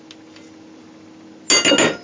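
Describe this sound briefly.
CVA Kentucky long rifle handled over a workbench: small taps and metallic clinks.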